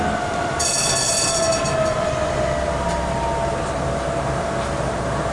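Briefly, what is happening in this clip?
Tatra KT4D tram running on rails: a steady low rumble with a whining tone that slowly falls in pitch.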